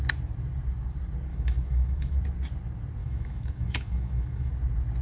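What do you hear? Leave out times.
Sharp plastic clicks from handling a white AirPods-style earbud charging case: the earbuds clicking in and out and the lid snapping.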